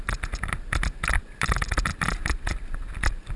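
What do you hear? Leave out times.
Mountain bike ridden over rough ground, its parts rattling in a dense run of irregular clicks and knocks over a low rumble.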